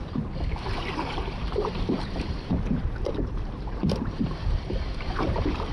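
Wind buffeting the microphone and choppy water washing against a kayak's hull, with two sharp clicks near the middle.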